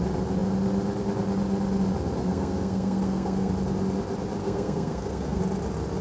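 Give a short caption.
A racing car's quad-rotor rotary engine idling steadily.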